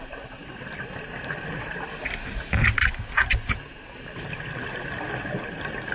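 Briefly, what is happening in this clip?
Scuba diving heard underwater through a camera housing: a steady watery hiss.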